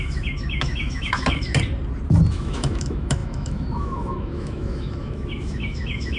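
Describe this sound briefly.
Hand tools being handled under a scooter.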